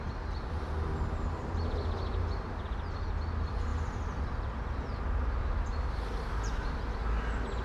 all the mornings of the ... - mar 4 2013 mon
Maribor, Slovenia, 4 March 2013, ~07:00